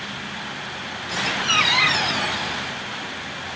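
Steady low hiss of background noise. About a second in comes a brief, high, wavering chirp lasting about a second.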